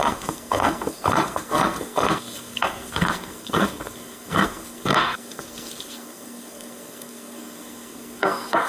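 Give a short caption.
Kitchen prep sounds.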